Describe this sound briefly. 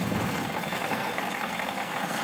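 Rail cart running along the track with a loud, steady mechanical clatter and drone.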